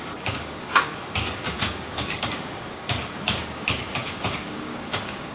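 Keys on a computer keyboard being typed: a dozen or so faint, irregularly spaced key clicks as the command 'adb devices' is keyed in and entered.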